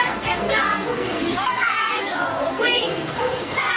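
Many children shouting, calling and chattering at once while they play in a gymnasium.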